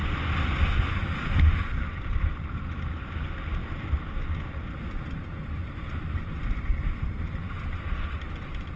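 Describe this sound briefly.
Santa Cruz V10 downhill mountain bike descending a dirt and gravel trail: steady tyre noise and rattle with wind buffeting the microphone, and occasional sharp knocks from bumps.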